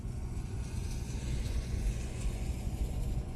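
Supercharged LSA 6.2-litre V8 of a Chevy SS running steadily at low speed, about 28 mph, heard from inside the cabin as an even low rumble with road and wind noise.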